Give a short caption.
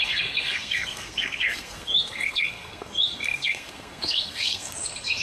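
Nightingale singing: varied phrases of fast repeated notes and trills, broken by short pauses, with other birds calling among them.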